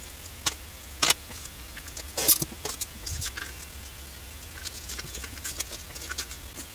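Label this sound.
hand tools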